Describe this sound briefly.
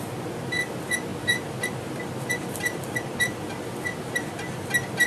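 Soldering gun held on a stainless steel plate, humming steadily as it heats the metal for soldering copper wire.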